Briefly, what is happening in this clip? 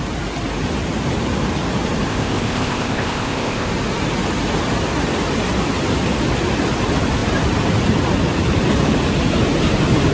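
Surf breaking and washing up a sandy beach: a steady rushing noise.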